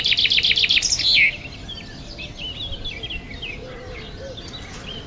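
Birds singing: a fast trill of evenly repeated high notes in the first second and a half, then scattered short chirps.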